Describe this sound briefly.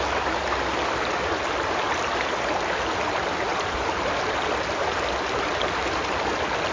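Creek water flowing with a steady, even rush.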